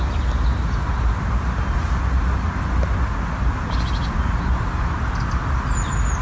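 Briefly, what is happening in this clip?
Outdoor river ambience: a steady low rumble of flowing water and wind.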